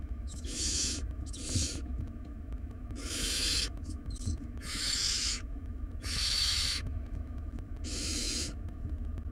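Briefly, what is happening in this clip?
Barn owl nestlings giving their hissing begging calls, the 'snoring' of young barn owls.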